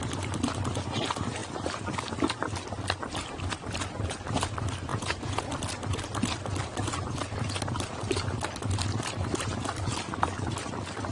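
A pack burro's hooves striking a dirt and gravel road as it travels, heard close up from the pack saddle on its back: a quick, uneven run of clopping steps, several a second.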